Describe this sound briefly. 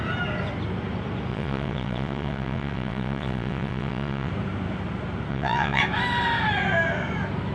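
Steady low drone of a ship's engines.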